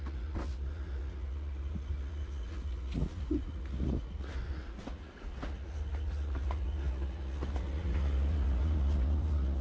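Handling noise from a handheld camera carried down a storage aisle: a low steady rumble with scattered light knocks and rustles of things on the shelves, and a cardboard box handled near the end.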